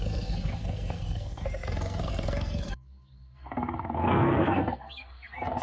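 Lion roaring. A low rumbling sound lasts about three seconds and breaks off, then a second, louder roar peaks around four seconds in.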